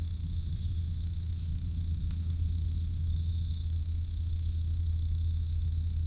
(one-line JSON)
{"title": "Downe, NJ, USA - forest intrusions", "date": "2016-11-01 18:00:00", "description": "A swamp setting provides a mixture of forest sounds (a bird of some sort seems to peck at my setup halfway through) and manmade intrusions (aircraft and a siren). Location: Bear Swamp", "latitude": "39.31", "longitude": "-75.14", "altitude": "11", "timezone": "America/New_York"}